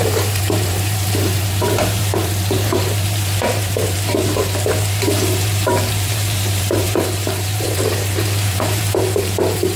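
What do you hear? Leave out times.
Wooden spoon stirring and scraping tomato paste, onion and garlic frying in oil in a nonstick pot, with a steady sizzle and many short knocks of the spoon against the pot. A steady low hum runs underneath.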